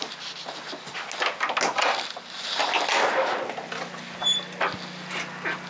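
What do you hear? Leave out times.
A house door being unlocked and opened: several sharp clicks and knocks from the lock and latch, with rustling and footsteps between them.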